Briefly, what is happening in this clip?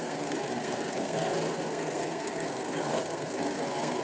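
Portable concrete mixer's engine running steadily under load, with the drum turning.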